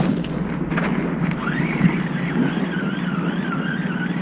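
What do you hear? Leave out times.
Electric fishing reel winding in a hooked fish.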